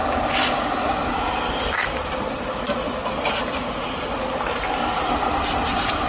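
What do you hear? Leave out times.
Metal tongs and a spatula clicking against a charcoal grill grate and an aluminium foil pan as burger patties are lifted off. There are a few separate clicks.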